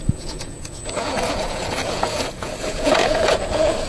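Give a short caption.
Radio-controlled rock crawler's electric motor and gears whining, rising and falling with the throttle as it climbs over rocks, with scrapes and knocks of the tyres and chassis against stone.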